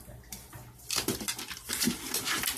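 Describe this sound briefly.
A dog scrambling and playing on a tiled floor: scattered scuffs, clicks and knocks.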